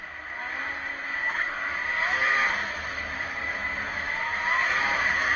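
Snowmobile engine running under throttle, its pitch rising twice as it speeds up, over a steady high whine, heard through an action camera's waterproof case.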